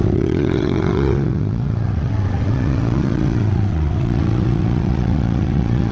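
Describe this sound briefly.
ATV engine running close up as the quad is ridden over a rough, muddy trail, revving up and falling back with the throttle several times, with some rattling from the machine.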